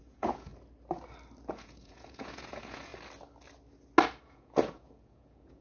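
An arming sword's steel blade cutting through a plastic bottle target on a post: two sharp, loud cracks about half a second apart, about four seconds in. Before them come three softer knocks and a short rustle.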